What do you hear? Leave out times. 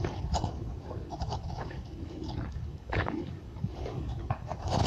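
Footsteps on a stony path with leaves and twigs brushing past, a scatter of irregular light clicks and rustles.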